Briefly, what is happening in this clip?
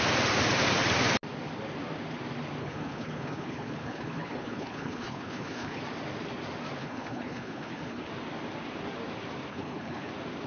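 Steady rain falling on a waterlogged street, with passing vehicles splashing through the water.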